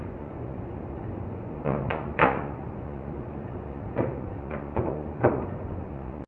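A run of sharp knocks and clunks of hard objects being handled, about seven in all, in two clusters, over a steady background hum. The loudest comes near two and a half seconds in, and everything cuts off abruptly near the end.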